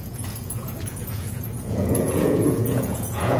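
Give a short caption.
Dogs moving about on a concrete floor.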